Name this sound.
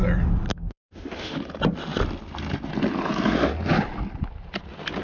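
pickup truck, paper bags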